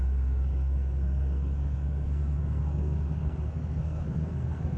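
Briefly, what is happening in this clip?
In-cab sound of a Toyota ToyoAce diesel truck driving on the road: its diesel engine drones with tyre and road noise.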